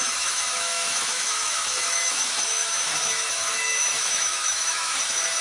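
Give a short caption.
Upright floor vacuum running steadily over a tile floor, a constant motor hiss with a high whine.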